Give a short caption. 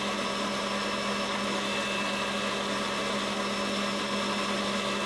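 Small metal lathe running, its motor and gearing giving a steady whine with several held tones, while a turning tool faces a shoulder on a spinning aluminium bar.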